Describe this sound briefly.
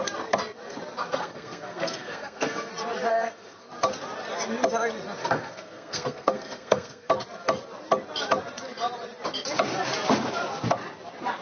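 Climbing perch being scaled by hand against a boti blade.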